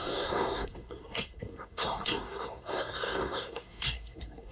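Noodles of chicken thukpa slurped in three long noisy sucks, with a few sharp clicks in between, the loudest about four seconds in.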